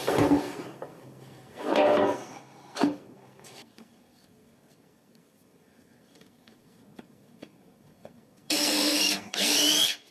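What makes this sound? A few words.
power drill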